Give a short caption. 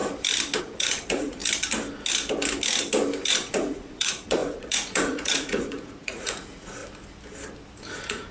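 Ratcheting T-handle tap wrench clicking in quick, irregular runs as a number three (bottoming) tap is worked back and forth to clean out the bottom of a tapped hole in a shaft end.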